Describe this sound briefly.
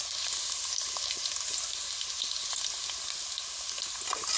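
Chicken pieces deep-frying in hot oil in a kadhai: a steady sizzle full of sharp crackles and pops. The sizzle jumps louder or quieter at a few abrupt cuts.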